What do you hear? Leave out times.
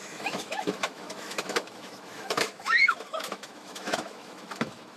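A hammer knocking at a car tire in irregular taps.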